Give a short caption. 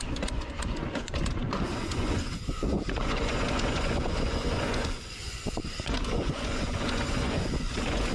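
Mountain bike running fast down a dirt jump trail: steady wind noise on the microphone over tyre noise and the rattle and ticking of the bike.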